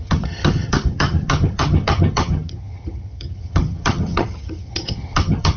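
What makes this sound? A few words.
screwdriver tapping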